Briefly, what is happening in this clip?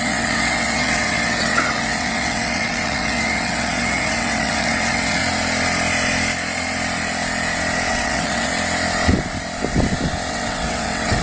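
Small petrol engine of a motorized pesticide sprayer running steadily while the crop is sprayed, its note shifting a few times.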